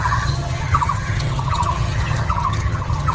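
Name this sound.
animal call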